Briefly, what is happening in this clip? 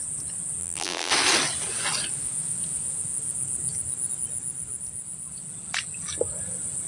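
Steady high-pitched insect drone from the swamp, pulsing slightly.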